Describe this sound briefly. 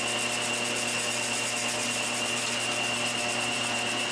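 12-inch Atlas/Craftsman metal lathe running with the power feed engaged while a boring bar cuts an internal taper in the spinning work.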